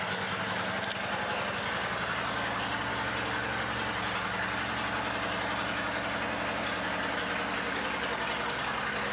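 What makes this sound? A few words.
motorcycle engine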